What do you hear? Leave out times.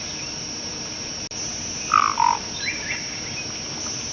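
Outdoor wildlife ambience: a steady high-pitched insect drone.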